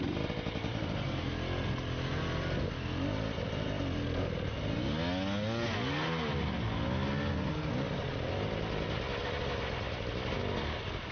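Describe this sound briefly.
Enduro dirt bike engines revving hard, the pitch swinging quickly up and down with repeated throttle blips.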